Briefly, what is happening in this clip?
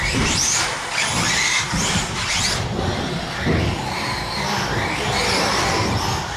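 Radio-controlled race cars running on the track: motors whining up and down in pitch as the cars accelerate and brake, over a steady rough rumble of tyres and running gear.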